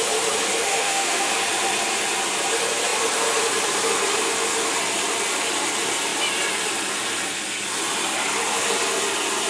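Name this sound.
cat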